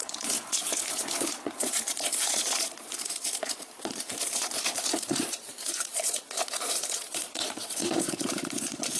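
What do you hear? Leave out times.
A small cardboard toy-car box being opened by hand: a metal blade slits the seal, the card is worked open, and the clear plastic bag around the die-cast car crinkles and rustles in a run of irregular crackles.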